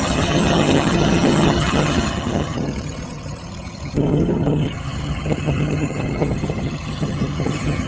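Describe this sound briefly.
Massey Ferguson 240 tractor's three-cylinder diesel engine running hard under heavy load, pulling a loaded trolley up a steep ramp and belching black smoke.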